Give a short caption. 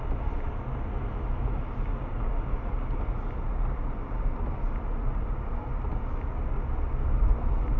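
Steady road noise from inside a moving car's cabin at highway speed: a deep drone of engine and tyres with a hiss of tyres on a wet road surface.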